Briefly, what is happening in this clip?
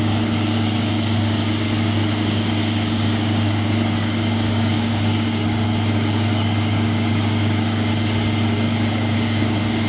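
E-One Aerialcat ladder truck's diesel engine running steadily to drive its fire pump during a pump test, with the rush of water jetting from a portable monitor.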